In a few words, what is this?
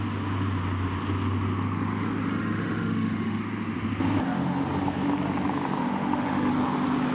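car engine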